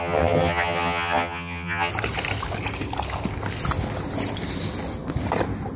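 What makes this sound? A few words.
water splash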